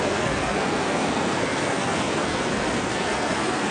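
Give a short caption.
Shallow, fast-flowing muddy river water rushing steadily over a flooded crossing, a loud, even rush of moving water.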